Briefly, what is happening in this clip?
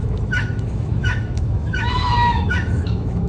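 A bird calling.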